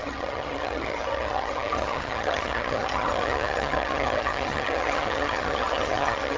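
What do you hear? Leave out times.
Shallow river running over a stony bed.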